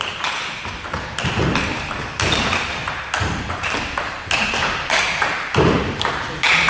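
Table tennis ball clicking back and forth off the bats and the table in a long rally, a sharp tap about every third of a second, with one heavier thud about two-thirds of the way through.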